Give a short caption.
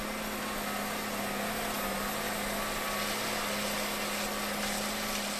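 Case IH 245 tractor running under load while pulling a tillage disc, heard from outside.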